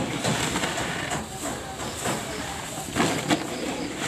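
Plastic bag and woven rice sack rustling and crinkling as hands work rice into the bag, with louder crackles about one and a half seconds in and again just after three seconds.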